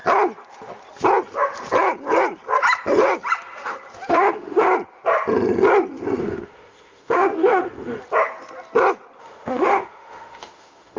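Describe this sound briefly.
Weimaraner barking at a wild boar in the thicket: repeated sharp barks in quick runs, the baying of a hunting dog holding game at bay.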